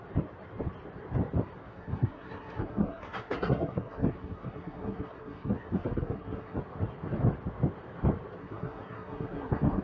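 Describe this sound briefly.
Wheels of an Indian Railways express train's passenger coaches clattering over rail joints while running at speed, heard from aboard the train: a quick, irregular stream of clacks over a steady rumble, with a few louder bursts of clatter.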